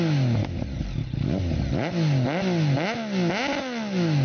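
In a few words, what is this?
motorcycle exhaust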